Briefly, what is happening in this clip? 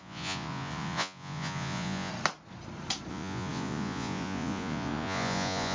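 Hammer and sledgehammer blows on red-hot rebar steel held in tongs on a steel anvil.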